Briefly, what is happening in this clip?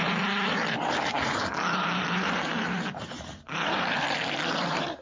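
Small fluffy dog growling in play while biting and tugging at an object in a person's hand.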